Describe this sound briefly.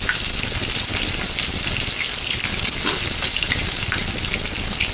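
Pork belly sizzling in its own fat on an electric grill pan: a steady hiss with scattered pops and crackles.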